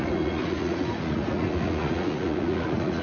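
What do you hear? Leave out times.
A BNSF freight train of covered hopper cars rolling past: a steady, unbroken noise of steel wheels on rail, with a steady whine held throughout.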